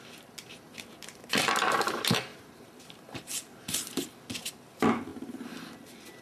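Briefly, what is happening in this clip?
Close-up handling of small metal hand tools and a circuit board while a resistor is fitted: scattered light clicks and taps, with a few louder metallic rattles and clinks of pliers or tweezers against the board and work surface.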